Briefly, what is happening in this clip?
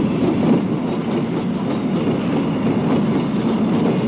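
A South Maitland Railways 10 class 2-8-2 steam tank engine working a coal train.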